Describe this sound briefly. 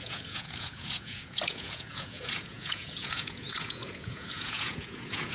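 Irregular crackling and clicking of hands pulling leaves and dirt off a plastic mesh water-filter screen, with a faint trickle of water running through it.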